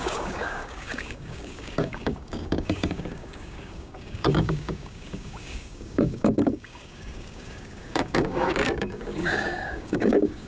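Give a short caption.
A hooked northern pike splashing beside a Malibu Stealth 14 sit-on-top kayak as it is landed by hand, with water sloshing and several sharp knocks and clatters on the kayak.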